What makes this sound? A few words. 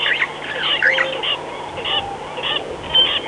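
animal call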